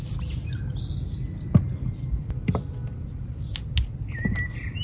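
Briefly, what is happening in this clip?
Small knife cutting cauliflower florets from the head, a scatter of crisp clicks and snaps with a few sharper cracks.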